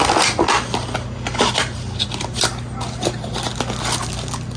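Clear plastic blister packaging crinkling and a small cardboard box being handled. A quick run of crackles comes in the first second, then sparser clicks and rustles.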